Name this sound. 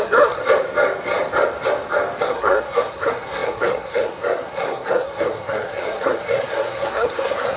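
model train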